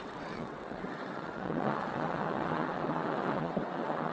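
Steady rushing noise of riding a bicycle: wind buffeting the microphone over the rolling noise of the ride, louder from about one and a half seconds in.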